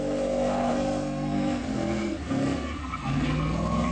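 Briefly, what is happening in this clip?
Recorded car engines revving hard for a burnout, with tyre squeal.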